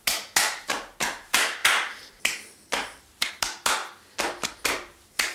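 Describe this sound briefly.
Hands clapping in a small room as a test of its echo.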